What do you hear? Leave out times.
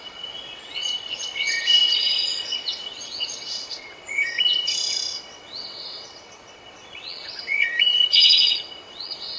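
A chorus of songbirds.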